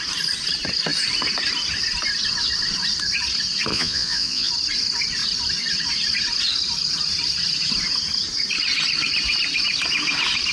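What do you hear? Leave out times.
A steady, high-pitched insect chorus with a fast, even pulse.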